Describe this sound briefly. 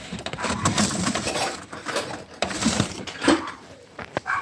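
Clattering, knocks and clicks of a washing machine's metal panels and parts being handled during a repair.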